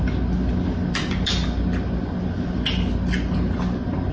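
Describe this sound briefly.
Close-up eating sounds: chewing spaghetti squash with meat sauce and melted cheese, with soft wet mouth clicks and a fork scooping strands from a roasted squash shell.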